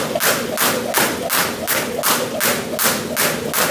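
Jump rope slapping a hard floor at a steady pace, about three sharp slaps a second.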